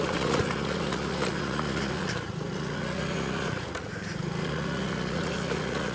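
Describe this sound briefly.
Motorcycle engine running steadily while riding a rough stone track.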